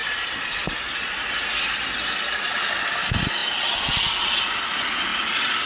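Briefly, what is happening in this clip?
Sound-fitted DCC model of Class 52 diesel-hydraulic D1067 hauling tank wagons: a steady running sound from the locomotive's sound decoder and the rolling train, with a few sharp clicks as the wagon wheels cross rail joints and points.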